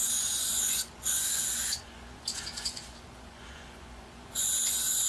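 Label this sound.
aerosol can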